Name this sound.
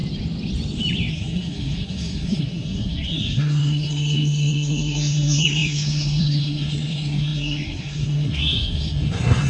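water splashing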